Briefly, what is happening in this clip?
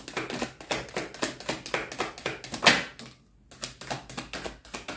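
A deck of tarot cards being shuffled by hand: a quick run of card edges flicking and clicking against each other.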